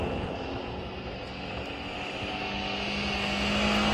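Off-road 4x4's engine running under load on a muddy climb, its note rising slowly and getting louder over the last second or two.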